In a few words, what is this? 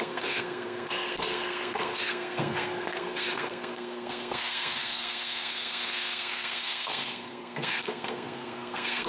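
riveting machine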